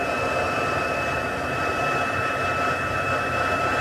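Craft heat gun running steadily, its blowing air carrying a steady high whine, as it melts white embossing powder on cardstock.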